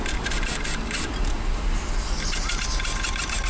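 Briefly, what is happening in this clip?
Workshop sounds of drilling and hand-tool work on an aluminium aircraft spar, played back about twenty times fast, so they become a rapid, irregular patter of clicks and ticks.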